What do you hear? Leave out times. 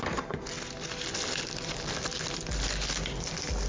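Plastic packaging crinkling and rustling as a new pair of sunglasses is unwrapped by hand from a clear plastic bag, with a few low handling thuds.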